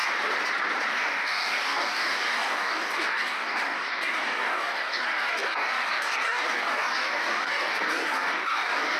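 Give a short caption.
Covered hopper cars of a freight train rolling past on steel wheels, a steady rolling noise dotted with many short clicks from the wheels on the rails.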